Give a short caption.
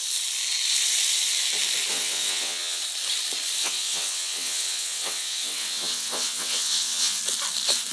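Rice grains frying in hot oil in a steel pan.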